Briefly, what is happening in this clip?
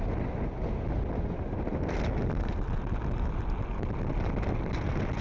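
Wind buffeting the microphone of a Blokart land yacht under sail at speed, a steady rush mixed with the rumble of its wheels rolling over the hard, cracked lake-bed crust.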